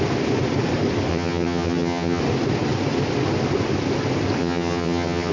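Small stream running, a steady rush of flowing water with no breaks.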